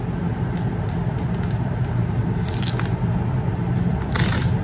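Protective plastic film being peeled off a new motorcycle helmet visor: a few short, faint crackling tears over a steady low background hum.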